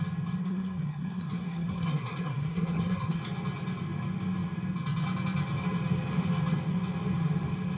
wind on a metal telephone pole, Istanbul
heavy wind blowing across a metal telephone pole on Burgazada
Kalpazankaya Sk, Burgazada, Turkey, 22 February 2010, 15:00